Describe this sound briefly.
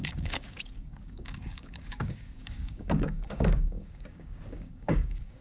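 Irregular knocks and thumps on a plastic kayak as a freshly caught snapper is handled and unhooked on the angler's lap.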